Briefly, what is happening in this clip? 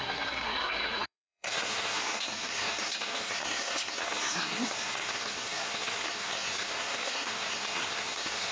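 Steady hiss of water, like rain on a surface, with scattered small drip-like ticks.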